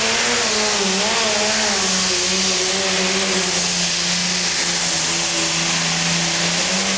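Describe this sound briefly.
Modified pulling tractor's engine running at full throttle while it pulls a weight-transfer sled down the track.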